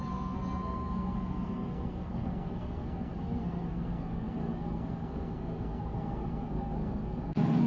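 Running noise inside a JR Central 313 series 8000 subseries electric train car: a steady rumble with a low steady hum. A higher tone fades out in the first second or two. Near the end the sound jumps abruptly louder.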